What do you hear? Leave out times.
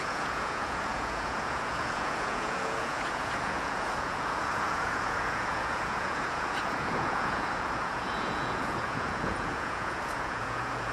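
Steady city street traffic: a continuous wash of car and tyre noise, with a few faint brief clicks and knocks.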